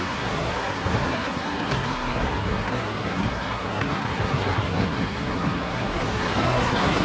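River water rushing around a boat's hull, with wind on the microphone. The noise grows a little louder near the end.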